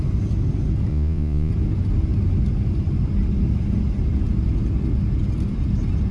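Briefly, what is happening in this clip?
Airliner cabin noise as the plane taxis after landing.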